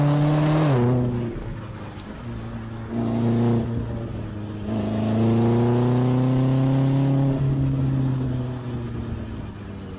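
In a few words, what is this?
car exhaust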